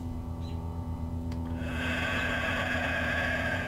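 A man breathing deeply: after a held pause, a slow, soft exhale begins about halfway through. A steady low electrical hum sits underneath.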